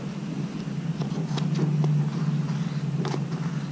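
Scissors snipping through double-sided tape as it is trimmed around a plastic clamp: several sharp little snips at uneven intervals, over a low steady hum.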